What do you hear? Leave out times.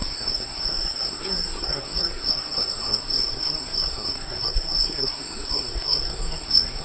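Afternoon crickets chirping in a steady chorus.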